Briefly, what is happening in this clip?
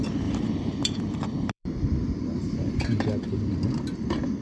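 Metal clinks, knocks and scrapes of a knife and a cast-iron grill pan as a filled bread toasts on it, over a steady low rushing noise.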